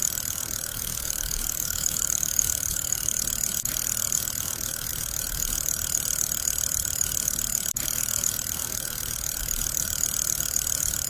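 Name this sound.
fidget spinner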